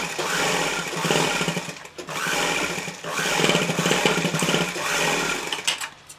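Domestic sewing machine running at a fast, even stitch, putting a second reinforcing line of stitching along a seam of cotton fabric. It dips briefly about two seconds in, stops about five and a half seconds in, and is followed by a few light clicks.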